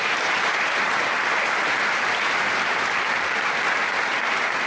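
A church congregation applauding: dense, steady clapping that starts abruptly and holds at an even level.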